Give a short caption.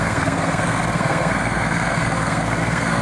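Eurocopter EC145 twin-turbine helicopter running on the ground with its main and tail rotors turning, a loud, steady rotor and turbine noise.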